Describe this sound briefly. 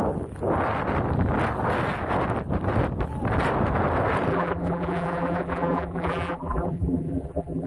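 Wind buffeting the microphone of a handheld action camera, mixed with a snowboard rushing through deep powder snow.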